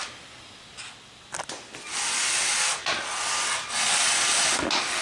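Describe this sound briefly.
LEGO Spike Prime robot's drive motors whirring as its wheels roll over a wood-look floor.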